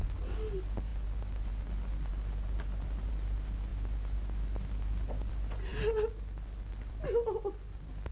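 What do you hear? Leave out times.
Steady low hum and hiss of an early-1930s film soundtrack.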